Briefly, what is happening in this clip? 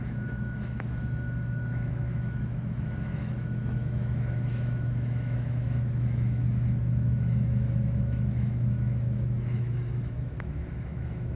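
A steady low mechanical hum that swells and eases.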